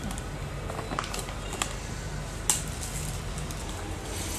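A few faint, short crinkles and ticks from a foil pouch as ground coffee is poured from it into a plastic tub, over a low steady hum.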